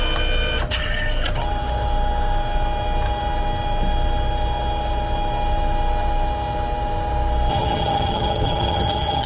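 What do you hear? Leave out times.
Canon Selphy CP1300 dye-sublimation photo printer at work: a steady motor whine with a few fixed tones runs in two long stretches.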